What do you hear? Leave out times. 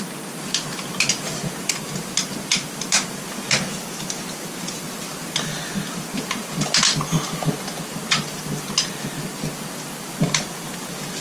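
Irregular small clicks and ticks of a screwdriver turning and seating the earth terminal screw inside a blue caravan hook-up plug, with the plastic plug body and cable being handled.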